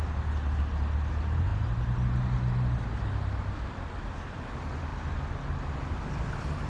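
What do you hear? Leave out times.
Steady highway traffic.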